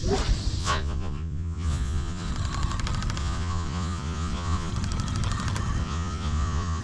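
Spinning reel being cranked to retrieve line: fast, even ticking with a light gear whine, over a steady low rumble, with a short burst of noise about half a second in.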